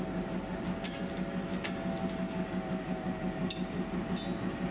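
Diesel locomotive engine running at idle close by: a steady deep throb with a steady whine above it, and a few sharp metallic ticks.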